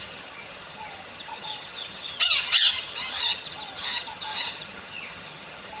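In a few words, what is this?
parrot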